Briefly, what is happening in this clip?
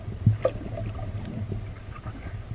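Muffled underwater sound picked up by a camera held under the surface beside an inflatable boat's hull: a steady low rumble of the water with a few faint knocks.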